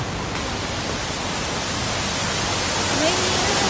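Steady rush of water spilling from small rock waterfalls into a lagoon, growing slightly louder toward the end.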